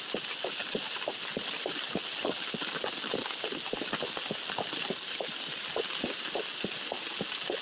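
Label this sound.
rain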